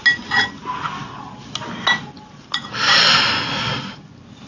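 Chopsticks clicking against a ceramic dipping-sauce bowl, a few light clicks and one sharper tap about two seconds in, followed by a breath about three seconds in, lasting about a second.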